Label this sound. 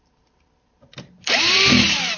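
cordless drill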